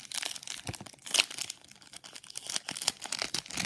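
Foil Yu-Gi-Oh booster pack wrapper crinkling and being torn open by hand: a run of irregular crackles, with a louder one about one and a half seconds in.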